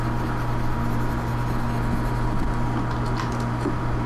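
Steady low background hum with two faint clicks near the end, from computer keys being pressed.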